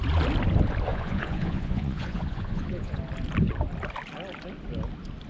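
Wind buffeting the microphone in the first second, then water lapping and trickling around a kayak on a slow river, with a few short chirps in the second half.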